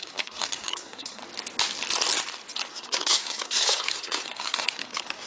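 Foil wrapper of a Bowman baseball-card jumbo pack crinkling and tearing as it is pulled open by hand, in a run of irregular crackles that dies down near the end.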